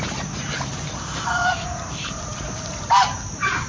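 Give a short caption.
Domestic fowl calling: scattered short calls.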